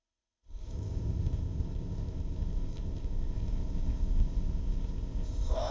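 Car driving on a snow-covered road, heard from inside the cabin: a steady low rumble of engine and tyres that begins after a brief silence at the start. A voice starts just before the end.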